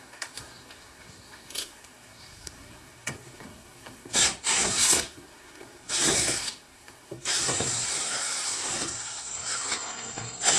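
Power drill driving screws out of an outdoor kitchen cabinet, the front piece being removed: short bursts at first, then longer runs in the second half whose pitch rises and falls with the trigger.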